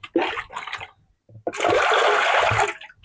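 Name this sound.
pouring water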